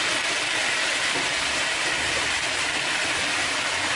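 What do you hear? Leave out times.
Chicken pieces sizzling steadily as they fry in oil in a nonstick pan, with a few faint clicks of a plastic spatula.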